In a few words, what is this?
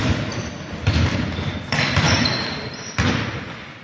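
basketball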